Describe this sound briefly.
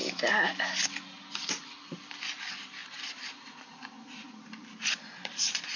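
Foil wrapper of a Pokémon trading card booster pack being torn open and crinkled by hand.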